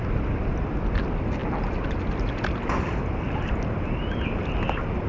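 Wind rumbling on the microphone over water sloshing, with scattered small clicks. In the second half come several short, high calls that rise and fall.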